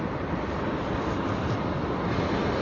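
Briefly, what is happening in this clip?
Steady rumble and hiss inside a car driving on snowy streets: engine and road noise heard from the cabin.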